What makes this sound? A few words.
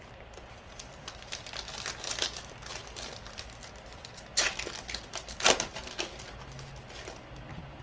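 card pack wrapper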